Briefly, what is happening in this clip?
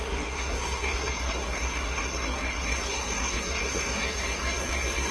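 Clinchfield 800 diesel locomotive rumbling as it comes through the tunnel.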